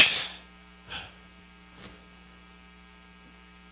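Steady electrical mains hum through the sound system. A single sharp noise close on the handheld microphone just after the start is the loudest thing, with a fainter one about a second in.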